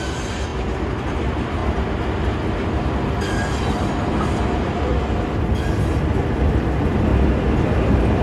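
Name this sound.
sawmill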